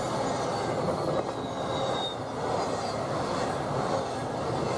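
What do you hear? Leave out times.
Double-stack intermodal freight train passing at speed: a steady noise of steel wheels on rail, with repeated clacks and a faint, wavering high squeal from the wheels.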